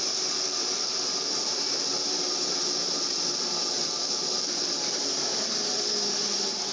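Interior running noise of a Škoda 15Tr trolleybus under way: a constant high hiss over a low electric motor hum, whose tones shift slightly in pitch about five and a half seconds in as the speed changes.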